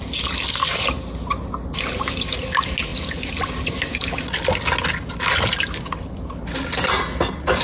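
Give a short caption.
Kitchen water sounds: cabbage leaves splashed and rinsed in a mesh colander.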